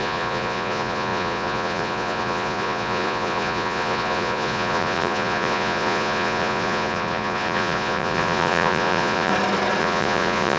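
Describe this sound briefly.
Benchtop drill press running steadily while it bores 12 mm holes through a wooden board for threaded inserts.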